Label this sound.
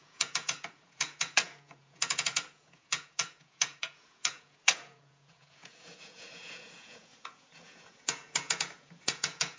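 adding machine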